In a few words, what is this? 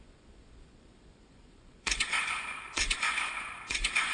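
gunshot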